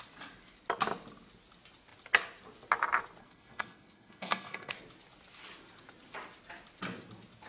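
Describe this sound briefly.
Blitz chess being played fast: chess pieces knocked down onto the board, alternating with the buttons of a mechanical analogue chess clock being slapped, in quick irregular clicks and knocks that come in bunches.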